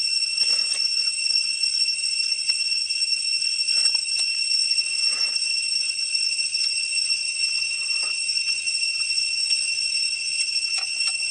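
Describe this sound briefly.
A steady high-pitched ringing drone at several pitches, with soft crunches and clicks now and then as cooked shrimp are peeled apart and eaten by hand.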